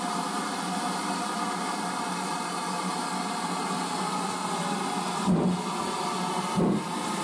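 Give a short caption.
GWR Manor class 4-6-0 steam locomotive 7802 hissing steam steadily.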